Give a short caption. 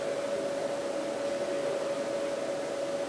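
Steady hiss with a constant mid-pitched hum: background room or recording noise, with no distinct event.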